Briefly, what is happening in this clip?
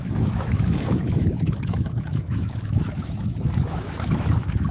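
Wind buffeting the microphone in an uneven low rumble, with water lapping and trickling against a small boat's hull.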